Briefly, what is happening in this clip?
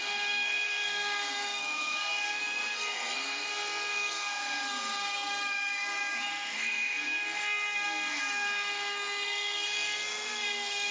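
Bosch Colt palm router spinning a two-flute end mill through bamboo on a CNC Mogul machine: a steady high whine with cutting noise.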